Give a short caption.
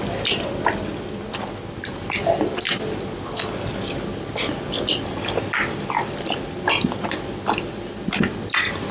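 Close-miked chewing of soft, creamy macaroni and cheese: quiet wet mouth smacks and clicks coming at irregular intervals.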